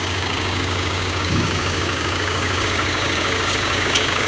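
Farm tractor's diesel engine idling steadily with an even low pulse, while it backs up to hitch a fertilizer spreader. A low thump comes about a second in, and a couple of light clicks near the end.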